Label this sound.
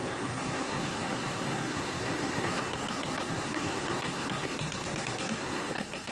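hammer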